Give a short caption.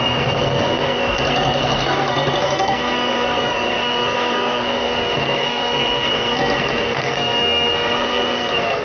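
Kenwood electric hand mixer whirring at a steady speed as its beaters whip cream in a bowl, with a couple of stretches of rapid clicking.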